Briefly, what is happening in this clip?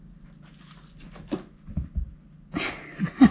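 Cats pouncing at a wand toy on a rug: scattered soft taps and scuffs.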